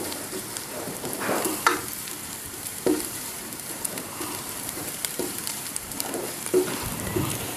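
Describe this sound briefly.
Chopped onions and garlic paste sizzling in oil in a large black pan, with a steady high hiss.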